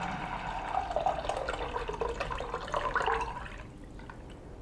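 Meat broth poured from a jug into a pot of fried meat and onions: faint pouring and splashing of liquid that stops a little before the end.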